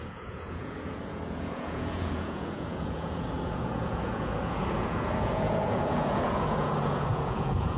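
Vehicles passing on a rain-wet road: tyre hiss and engine noise that swell to a peak about five and a half seconds in, then fade.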